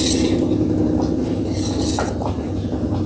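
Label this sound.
whisk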